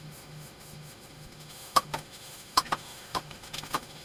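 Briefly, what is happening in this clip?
A steady low hum, with scattered light clicks, crinkles and scrapes from handling baking paper and a PVC-pipe squeegee over a wet epoxy fibreglass and carbon-fibre fin layup.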